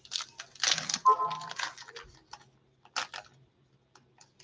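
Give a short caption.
A trading-card pack wrapper crinkling and tearing in latex-gloved hands.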